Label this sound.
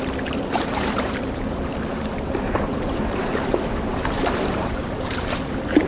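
boat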